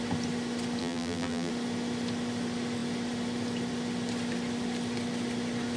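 A steady low electrical hum with a fainter higher tone above it, over a soft hiss. A few faint clicks come in the first two seconds.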